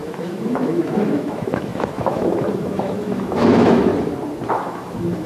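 Footsteps on a hard tiled floor, irregular knocks as someone walks, over faint background voices. A short, loud rush of noise comes about three and a half seconds in.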